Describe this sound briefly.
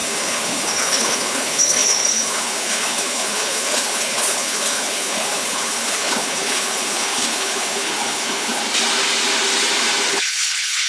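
Steam locomotive Tornado (60163) hissing steadily as steam blows from its cylinder drain cocks.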